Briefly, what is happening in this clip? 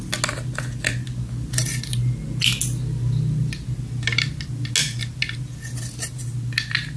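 LEGO plastic bricks and plates being handled and pressed together: irregular sharp clicks and light clatters.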